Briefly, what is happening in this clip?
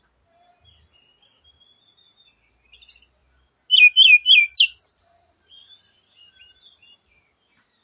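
Brown-chested jungle flycatcher singing.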